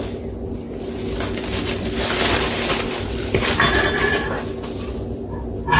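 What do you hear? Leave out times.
Gloved hands tossing rice paper salad in a disposable aluminium foil tray: plastic gloves and foil crinkling and rustling in irregular handfuls.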